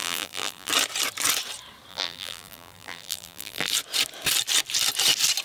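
Katla fish being cut against a bonti's curved iron blade: a run of short scraping, tearing sounds of blade through flesh and bone, coming thicker and faster in the second half.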